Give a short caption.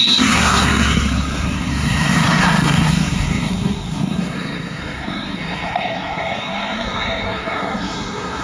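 Motor vehicles passing on a road, their engine noise swelling and fading several times.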